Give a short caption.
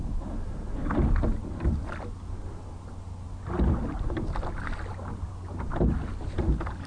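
A small boat moving through the water under hand power: water sloshing and lapping at the hull.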